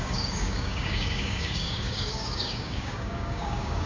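Small birds chirping in the background, with short high chirps and a rapid trill, over a steady low room rumble.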